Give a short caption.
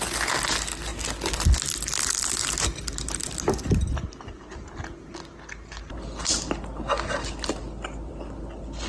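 Crusty bread roll being torn apart by hand and a foil-wrapped butter portion opened, crinkling, with fork clicks on a ceramic plate and chewing.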